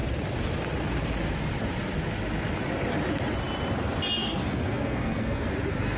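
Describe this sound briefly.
Busy road traffic passing close by, a steady noise of car, jeep and bus engines and tyres.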